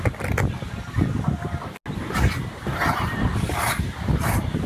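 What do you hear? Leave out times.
Strong wind buffeting the microphone: a constant low rumble that rises and falls in gusts. Over it come occasional scrapes and taps of a steel trowel spreading mortar and of concrete blocks being laid.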